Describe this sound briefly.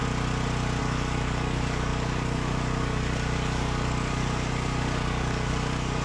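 Champion 10,000-watt dual-fuel portable generator's 458 cc engine starting.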